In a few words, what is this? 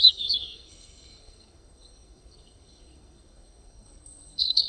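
bird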